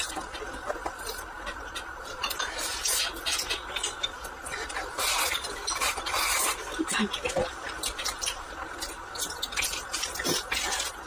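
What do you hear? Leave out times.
Close-up eating sounds: glass noodles slurped and chewed, with wooden chopsticks clicking against a glass bowl in short, scattered taps.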